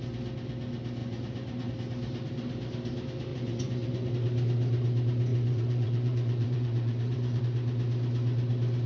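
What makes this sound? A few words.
washing machine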